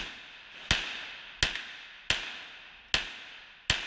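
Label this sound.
pistol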